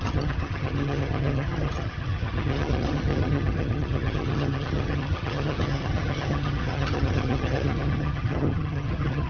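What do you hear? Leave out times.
Motorcycle engine running steadily as the bike rides along a dirt road.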